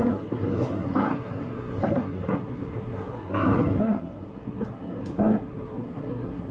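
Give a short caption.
Limited Express Shirasagi electric train running at speed, heard from inside the passenger car.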